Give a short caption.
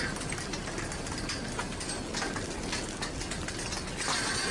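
Blocky ʻaʻā lava flow front advancing.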